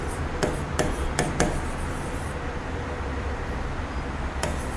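Light taps and clicks of writing on a board, several in the first second and a half and one more near the end, over a steady low room hum.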